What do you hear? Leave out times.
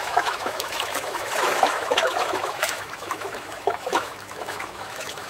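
Small waves lapping against the hull of a wooden rowing boat.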